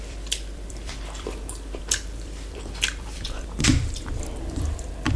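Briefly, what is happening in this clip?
Close-up eating sounds of rice and fish curry eaten by hand: fingers squelching through the wet rice on a steel plate, with chewing and lip smacks and many short wet clicks.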